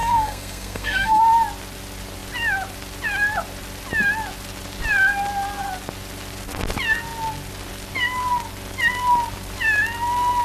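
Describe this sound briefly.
Small kitten meowing on an old film soundtrack.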